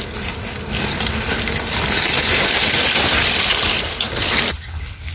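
Dry twigs, stems and leaves rustling and crackling as brush is pushed and handled, loudest in the middle and cutting off sharply near the end, after which a faint high trill is heard.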